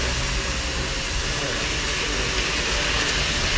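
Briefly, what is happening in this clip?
Steady mechanical hum, like a running engine or machine, holding a constant tone over a low rumble.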